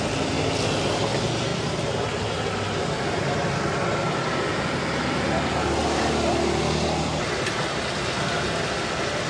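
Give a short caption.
Steady sizzle of tahu aci deep-frying in hot oil, mixed with the noise of road traffic passing the stall.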